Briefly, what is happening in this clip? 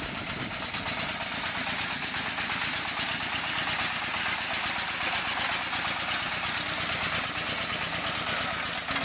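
Small tractor engine running steadily under work.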